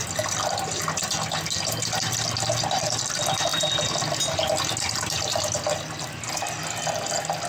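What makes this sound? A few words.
pouring water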